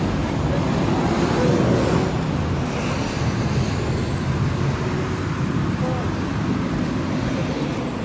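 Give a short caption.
Road traffic at a busy junction.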